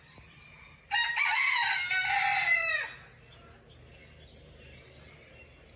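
A rooster crowing once, a single call of about two seconds that drops in pitch as it ends.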